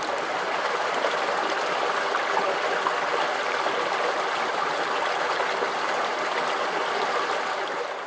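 A small stream cascading over mossy rocks: a steady rush of falling water that fades out near the end.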